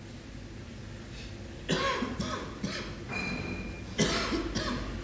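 A person coughs twice, about two seconds apart.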